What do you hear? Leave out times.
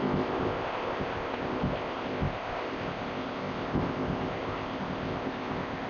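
River current rushing and churning around a raft in a rocky whitewater canyon, a steady wash of water noise, with some wind buffeting the microphone.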